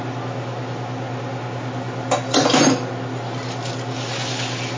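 A fork clinking and clattering against a small glass bowl of beaten egg, in one short burst about two and a half seconds in, over a steady low hum.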